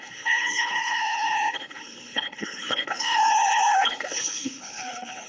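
Airedale terrier howling, or 'singing', to demand its dinner: three drawn-out high calls that each sag slightly in pitch, the second the loudest and the third shorter and softer, with a few sharp clicks between them.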